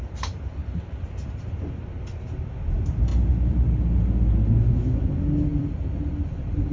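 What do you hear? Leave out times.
Daewoo FX116 bus engine heard from inside the cabin as it drives, with a steady low rumble.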